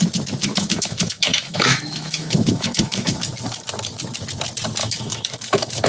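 Footsteps on a hard floor, a knock about every second, under a fast, even clicking.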